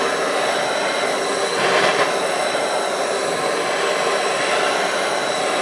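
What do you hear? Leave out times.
A few sharp metallic knocks.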